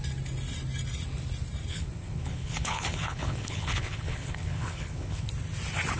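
Short scrapes and jabs of a hand-held tamâ planting blade in dry, clumpy soil as sugarcane setts are pushed into the ground. They start about three seconds in and come in small clusters.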